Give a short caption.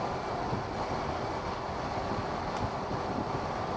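VDL SB120 single-deck bus under way, heard from on board: steady engine and road noise with a few faint clicks.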